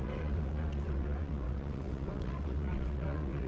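Steady low drone of idling road vehicles, with people's voices chattering in the background.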